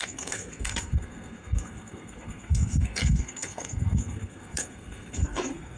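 Handling noise of a phone held close to the microphone: irregular sharp clicks and taps mixed with dull low thumps as a hand moves against it.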